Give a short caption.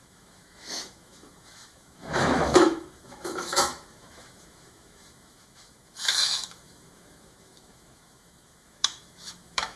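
Scattered kitchen handling noises: sharp clicks and scrapes of a knife against a ceramic plate while a ball of mozzarella is cut, along with short rustling and knocks from laying out food on baking paper.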